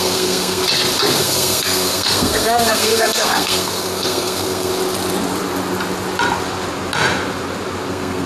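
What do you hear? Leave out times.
Fried rice sizzling in a wok over a gas burner while a metal ladle and spatula scrape and clink against the pan as it is tossed.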